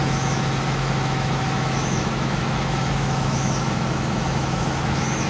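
Neighbourhood electricity generators running, a steady hum. A short, high chirp repeats about every second and a half.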